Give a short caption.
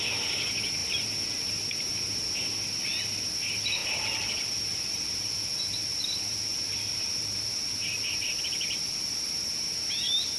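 Steady high-pitched insect drone throughout, with repeated bursts of rapid trilling from crickets and a few short bird chirps.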